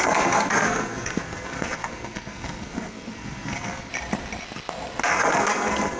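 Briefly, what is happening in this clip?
Hollow plastic toy ball with holes clattering and rattling as a budgie knocks at it.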